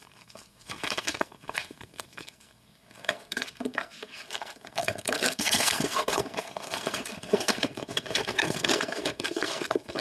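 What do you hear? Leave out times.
Paper and cardboard packaging being handled.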